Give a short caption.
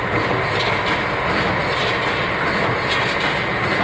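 Vertical form fill seal packing machines with multihead weighers running, bagging potato chips: a steady mechanical noise with a faint high whine and many light clicks and clatters.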